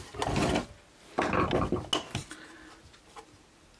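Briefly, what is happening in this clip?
Irregular clinks, knocks and scrapes as a screwdriver and the rusty metal parts of a Wolfcraft drill press stand are handled and worked apart on a wooden workbench.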